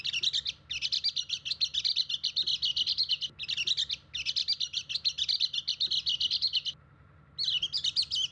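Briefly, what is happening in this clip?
A caged white-eye (pleci) singing in full voice: rapid, high twittering runs.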